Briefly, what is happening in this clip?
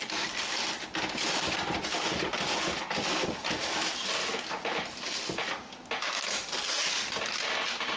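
Xyron sticker maker running a strip of patterned paper through by hand to coat it with adhesive: an uneven crackling and clicking of the mechanism and its plastic film.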